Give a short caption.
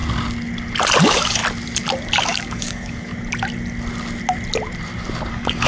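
Water sloshing and splashing close to the microphone, with sharp knocks and rustles of handling. A faint steady whine runs behind them.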